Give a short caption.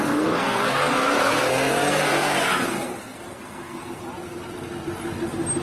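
Cars and trucks accelerating away one after another, their engines revving up and dropping in pitch through gear changes.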